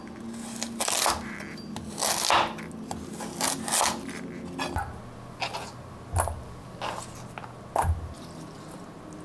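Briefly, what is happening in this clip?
Kitchen prep sounds.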